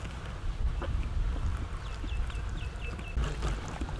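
Wet squishing and smacking of hands kneading thick masala paste into raw rabbit meat. About halfway through, a bird calls a quick run of about six short, falling notes.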